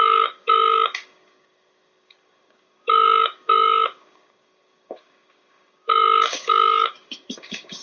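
Telephone ringing in double rings: three pairs of short rings about three seconds apart. Near the end, a run of clicks and crackles as the line is picked up.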